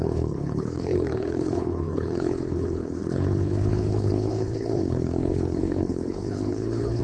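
Motorised bicycle's small engine running, its pitch rising and falling as the throttle opens and closes.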